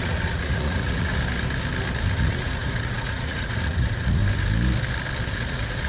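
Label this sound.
diesel engine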